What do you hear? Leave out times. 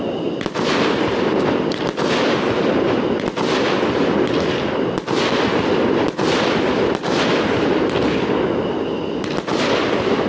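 Aerial fireworks going off in rapid succession.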